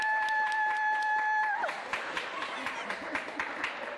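Hands clapping in a quick, uneven run. Over the clapping, a high voice holds one long steady note that breaks off a little under two seconds in.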